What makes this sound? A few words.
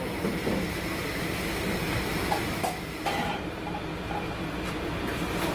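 kitchen knife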